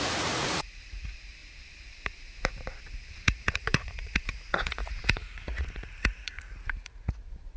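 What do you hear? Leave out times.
Steady, even rush of a mountain stream's flowing water.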